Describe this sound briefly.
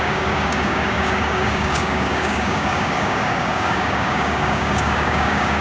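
PHA-20 diesel-electric locomotive number 8303 running as it rolls slowly closer, its engine noise steady.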